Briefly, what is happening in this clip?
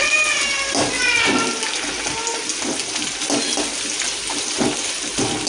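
Sliced onions sizzling in oil and butter in a metal kadai, with a metal spatula scraping and knocking against the pan as they are stirred.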